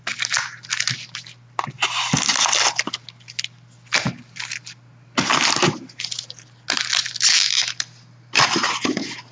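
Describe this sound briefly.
Cardboard hobby box of Upper Deck hockey cards being torn open and its foil packs pulled out, crinkling and set down on a desk in irregular bursts of crackle and clicks.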